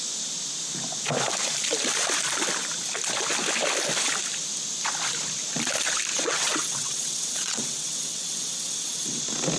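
Hooked bass thrashing and splashing at the surface beside a kayak in several splashy bursts, with a heavier, lower knocking in the last second as the fish is lifted. Steady insect buzz in the background.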